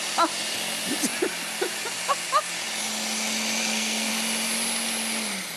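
Countertop food processor motor running with a steady hum, winding down near the end as it is stopped.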